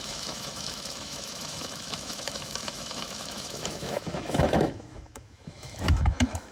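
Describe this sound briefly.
Steady hiss of tomato sauce sizzling in a cast-iron skillet over a propane camp stove.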